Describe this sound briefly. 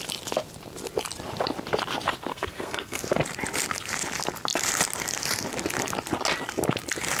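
Close-miked eating of a soft, glutinous cream-filled dessert ball with Oreo crumbs: bites and sticky, wet chewing with many small mouth clicks, a few sharper and louder than the rest.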